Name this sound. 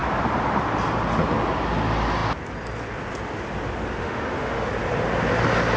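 traffic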